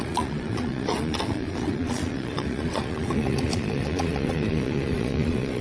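A few sharp plastic clicks and taps from pet talking buttons being pressed and knocked, the loudest about a second in, over steady low room noise.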